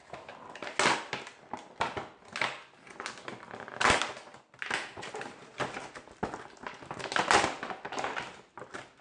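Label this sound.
plastic packaging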